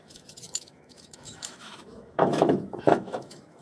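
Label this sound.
keys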